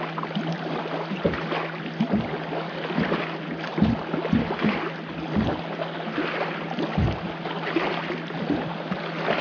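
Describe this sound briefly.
Small waves slapping against the hull of a fishing boat as it rocks, in irregular knocks and splashes over a steady low hum.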